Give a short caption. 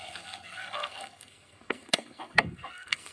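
Village chickens clucking, with scattered taps and clicks around a plastic-bottle drinker and wire mesh.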